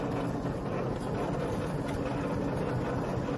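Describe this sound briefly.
Tractor engine running steadily while towing a John Deere manure spreader in operation, with the rattle of the spreader's apron chain and beaters working the manure load.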